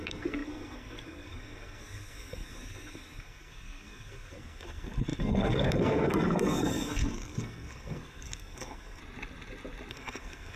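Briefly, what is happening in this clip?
Scuba regulator breathing underwater.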